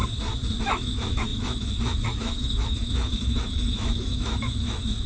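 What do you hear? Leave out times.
Newborn puppies suckling at their mother: quick, irregular small wet clicks and smacks.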